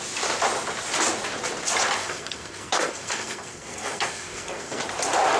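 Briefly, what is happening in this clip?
Scattered knocks, clicks and rustling of students working at their desks in a quiet classroom.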